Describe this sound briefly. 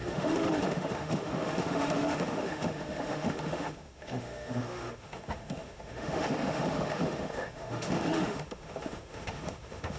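Sailrite Ultrafeed LSZ-1 walking foot sewing machine stitching through thick multi-layer Dacron sailcloth. It runs in spurts of rapid stitching with short pauses between them.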